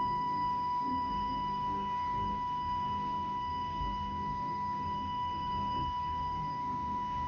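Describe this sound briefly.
A steady, unwavering test tone from an audio oscillator, the signal used to set a CB transmitter's FM deviation.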